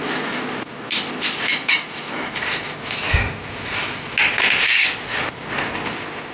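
Aluminum bar stock and metal snips being handled, a series of sharp metallic clinks and clicks with a dull thump near the middle.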